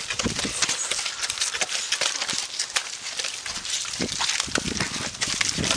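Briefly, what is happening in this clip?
A horse wearing B4 hoof boots walking through deep wet mud, its hooves plodding and squelching step after step, with a few heavier thuds as feet land.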